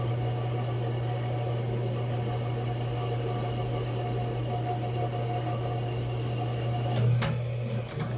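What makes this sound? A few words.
potter's wheel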